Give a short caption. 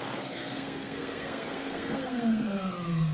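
Small vacuum cleaner switched on, its motor spinning up and running at a steady pitch to pick up filing dust.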